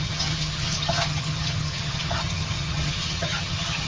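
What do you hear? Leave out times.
Sliced garlic sizzling in hot oil in a frying pan while it is sautéed with a wooden spatula, with occasional scrapes and taps of the spatula against the pan.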